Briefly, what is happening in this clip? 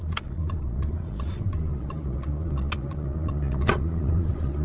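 Car engine and road rumble heard inside the cabin, growing gradually louder, with scattered light clicks and knocks.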